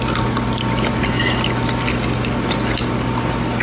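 A man chewing a bite of cooked mule deer kidney: faint, scattered wet mouth clicks over a steady low hum.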